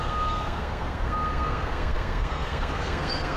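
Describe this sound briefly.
Diesel engine of a CAT 336E excavator running steadily while it works a pile of scrap metal.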